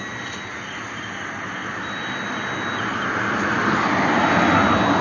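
A motor vehicle passing on the road: a rush of engine and tyre noise that grows steadily, is loudest about four to five seconds in, and begins to fade near the end.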